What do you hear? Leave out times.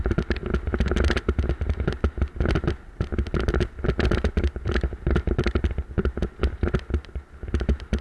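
Dryland dog cart rolling over a rough dirt trail, rattling and jolting in a dense, irregular clatter of knocks over a low rumble.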